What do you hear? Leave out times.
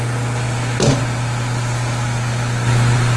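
Knee mill spindle motor running steadily with a low hum.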